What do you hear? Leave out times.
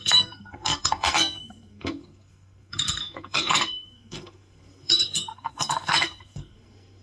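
Small metal bolts clinking and ringing as they are picked up and dropped into the holes of an adjustable dumbbell's weight plate, in three short bursts of clinks.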